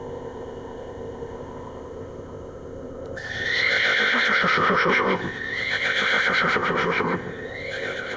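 A horse whinnying: a loud, long, quavering call breaks in about three and a half seconds in and falls away, followed by a second, shorter whinny. Before it there is only a faint steady background.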